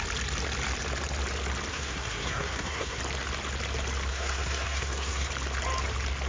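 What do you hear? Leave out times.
Water trickling and pouring steadily into a small pond.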